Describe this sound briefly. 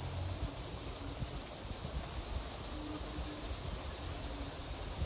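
A dense, steady, high-pitched chorus of many insects.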